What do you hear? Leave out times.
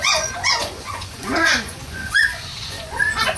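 A litter of hungry young puppies whimpering and yelping in short high-pitched cries.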